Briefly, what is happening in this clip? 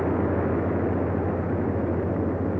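Large stadium crowd cheering.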